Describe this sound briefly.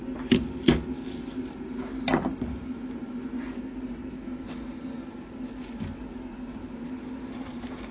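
Kitchen knife slicing an onion into half-rings on a wooden cutting board.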